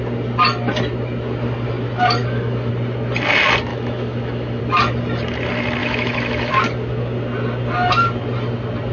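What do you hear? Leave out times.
Industrial sewing machine stitching jersey fabric.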